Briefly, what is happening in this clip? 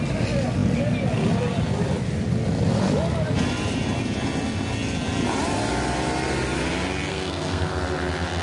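Several two-stroke racing scooter engines revving together on a starting grid and accelerating as the field pulls away, with voices over them.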